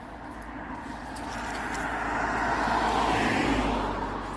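A car passing close by on the road. Its tyre and engine noise swells to a peak about two and a half to three and a half seconds in, then fades.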